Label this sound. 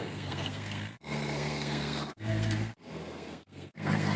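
backhoe loader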